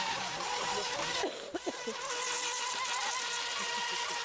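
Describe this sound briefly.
Radio-controlled mono-hull racing boats running flat out on the water: a steady high motor whine over the hiss of the hull and spray.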